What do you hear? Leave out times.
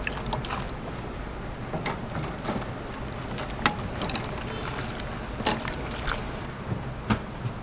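Bamboo skewers of Korean fish cake (eomuk) clicking and knocking against a stainless steel broth tray as they are laid in, in scattered sharp strokes over a steady low hum.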